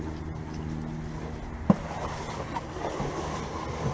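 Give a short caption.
Wooden paddle and pole worked from a flat-bottomed boat.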